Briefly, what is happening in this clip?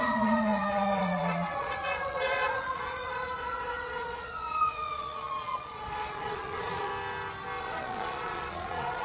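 Several fire engine sirens wailing at once, their pitches rising and falling out of step with each other, with one slower tone falling gradually through most of the stretch.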